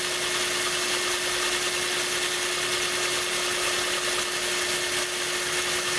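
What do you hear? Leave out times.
Power drill running steadily with a hollow bit grinding into a glass bottle, a constant hum under a hiss of grinding and running water that is poured on to cool the cut.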